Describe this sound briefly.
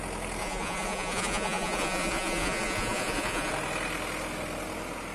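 Diesel tractor engine running steadily under load as it pulls a tine cultivator through ploughed soil, a low, even drone.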